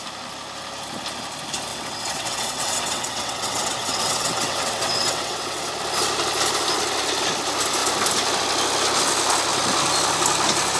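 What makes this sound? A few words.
tractor engine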